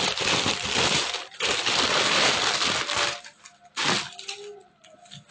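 Clear plastic packaging bag crinkling as a folded fabric suit is pulled out of it: a continuous rustle that stops about three seconds in, then one sharp crackle about half a second later.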